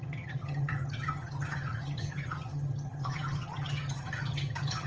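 Soup stock dripping and trickling from a stainless steel colander of cooked vegetables into a plastic bowl, in small irregular drips. A steady low hum runs underneath.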